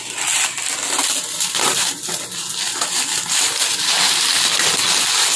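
Plastic bubble wrap crinkling and rustling as it is pulled back and cut with scissors off a wrapped box, with several sharp snaps scattered through.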